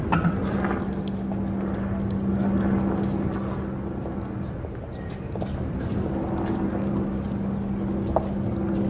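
Outdoor ambience with a steady low hum and scattered sharp clicks and taps, with a louder click about half a second in and another near the end.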